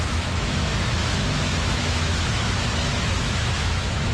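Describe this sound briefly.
Side-by-side UTV engine held at steady high revs while its spinning tires churn and throw mud in a deep mud hole, a continuous loud roar of engine and spraying mud.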